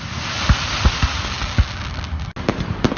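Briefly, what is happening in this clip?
Fireworks display.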